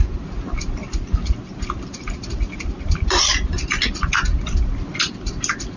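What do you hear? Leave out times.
Close-up eating sounds: a person chewing spoonfuls of rice porridge, with scattered small clicks and taps.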